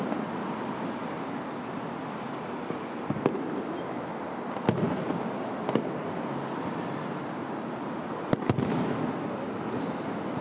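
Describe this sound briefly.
Aerial fireworks shells exploding in a display.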